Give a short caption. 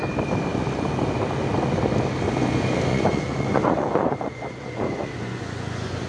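Motorcycle engine running while riding along a road, with wind noise on the microphone.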